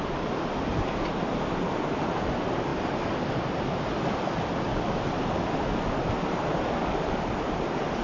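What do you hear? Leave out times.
River rapids rushing steadily over boulders, a constant whitewater wash, with an uneven low rumble of wind on the microphone.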